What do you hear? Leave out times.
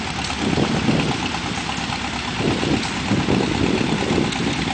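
Small antique farm tractors and riding garden tractors running as they drive past in a slow procession, a steady mix of engine noise with a few short louder swells.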